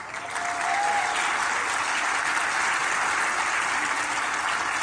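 Audience applauding, starting about half a second in and holding steady, with a short high call from the crowd near the start.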